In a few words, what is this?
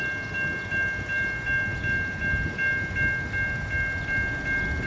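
crossing bell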